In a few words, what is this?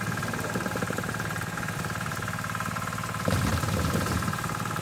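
boat engine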